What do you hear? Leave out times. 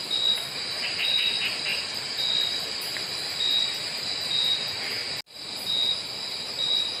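Night chorus of tropical forest insects.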